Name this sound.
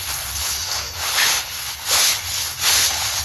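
scrub brush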